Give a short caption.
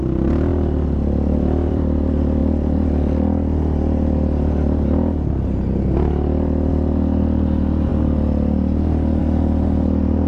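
Yamaha Raptor 700R quad's single-cylinder engine running under load on a dirt trail.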